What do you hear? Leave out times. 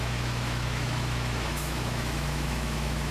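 Hot-water pressure washer trailer running, with a steady engine hum under a hiss of spray and vacuum recovery from a 30-inch vacuum surface cleaner on concrete.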